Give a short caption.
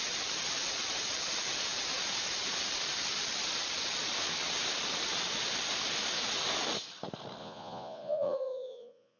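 A 200 N gaseous-oxygen/ethanol liquid rocket engine hot-firing.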